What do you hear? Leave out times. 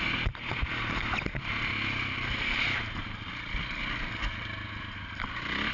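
KTM dirt bike engine running under changing throttle, revving up in rises along a rough trail, with wind rushing over the microphone and a few sharp knocks from the bike hitting bumps.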